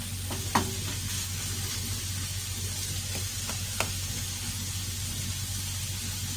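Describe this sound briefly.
Corned beef with garlic and onion frying in a frying pan: a faint, steady sizzle broken by a few sharp clicks.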